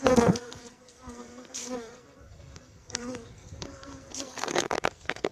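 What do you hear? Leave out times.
Defensive honey bees buzzing around the microphone as they circle and attack.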